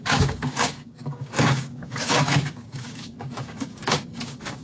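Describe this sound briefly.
Cardboard box and plastic wrap being handled during unboxing: irregular crinkling, scraping and knocks, louder in short clusters, over a steady low hum.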